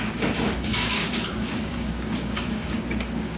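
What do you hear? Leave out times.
A person eating: a few light clicks of metal utensils against dishes, and soft chewing and biting, over a steady low hum.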